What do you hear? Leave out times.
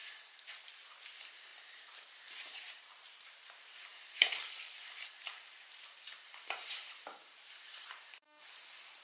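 Metal spoon scraping and tapping against a plastic tub as a thick blended meat filling is scooped into a piping bag: scattered short scrapes and clicks.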